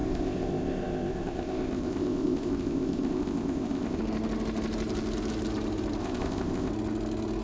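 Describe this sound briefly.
Homemade Aardema-Braun 60-degree V12 engine, freshly rebuilt with new pistons, bearings and rings, running steadily on a test stand.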